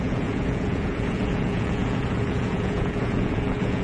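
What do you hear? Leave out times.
A boat engine running steadily, with wind noise on the microphone.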